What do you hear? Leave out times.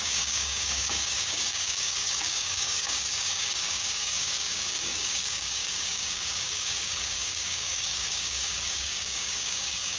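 Chicken pieces sizzling steadily in a frying pan, with a few light taps and scrapes of a wooden spatula turning them.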